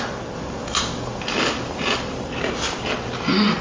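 A bite into a chocolate-covered pretzel with a sharp crack about a second in, followed by chewing with a few faint crunches. A short closed-mouth hum near the end.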